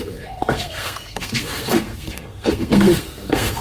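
A few light knocks and clatters of things being handled in a small room, with brief faint voices in between.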